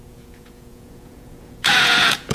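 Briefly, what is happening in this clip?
Small cordless screwdriver's motor and gearbox whirring in three short bursts, driving the housing screws home.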